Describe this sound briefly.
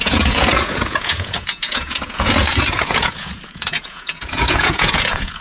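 Steel spade digging into rocky soil: the blade scrapes and crunches into the ground and loose stones clatter, stroke after stroke at an uneven pace.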